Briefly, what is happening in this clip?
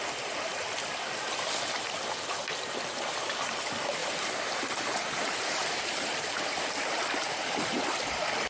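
Shallow stream running over stones: a steady rush and trickle of water, with occasional short knocks.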